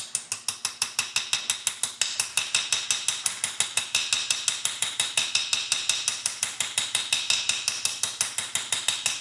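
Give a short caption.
Small hammer lightly tapping a new needle bearing into the armature-gear bore of a Bosch 11304 breaker hammer's housing.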